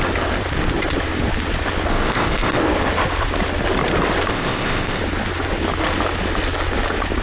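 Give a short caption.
Bicycle riding along a rough dirt road: a steady low rumble of tyres and wind on the microphone.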